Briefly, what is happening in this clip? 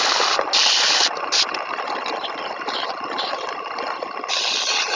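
Bench-mounted belt sander running as small wooden corner brackets are pressed against the belt. The machine's steady hiss is joined by many short, brighter sanding strokes each time the wood meets the belt.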